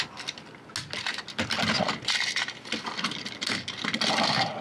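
Plastic Plarail toy train wagons clicking and clattering as they are coupled together and set onto plastic track: a run of light clicks and sharper knocks.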